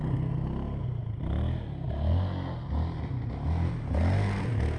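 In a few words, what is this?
ATV engine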